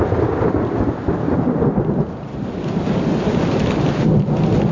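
Thunder: a loud, low rumble that breaks in suddenly and rolls on without pause, swelling again about four seconds in.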